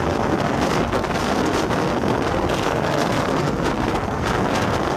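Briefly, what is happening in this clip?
Indian Railways express passenger train running at speed, heard from beside the coach: a steady rumble of wheels on rail with frequent short knocks, and heavy wind buffeting the microphone.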